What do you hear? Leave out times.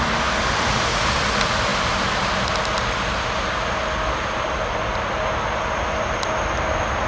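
Diesel locomotive hauling a freight train of hopper wagons as it approaches. Its engine note and the train's running noise grow steadily louder as it draws near.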